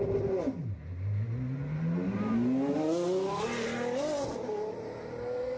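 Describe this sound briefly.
Supercar engines at a launch strip. One car accelerates hard.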